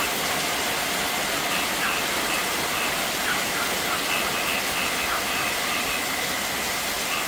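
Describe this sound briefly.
Steady rain falling on stone and water, mixed with water spilling over a small rock waterfall and a thin stream splashing down from above. Short high chirps repeat over the rain much of the time.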